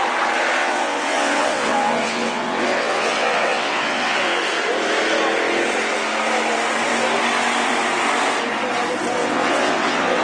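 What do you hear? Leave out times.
Several dirt-track stock cars racing around a dirt oval, their engines revving up and down in pitch through the turns and straights. Loud and continuous.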